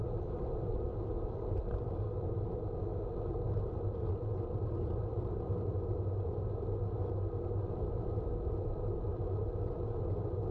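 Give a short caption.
Steady rush of wind over a handlebar-mounted action camera's microphone, with road rumble from a road bicycle rolling along the street.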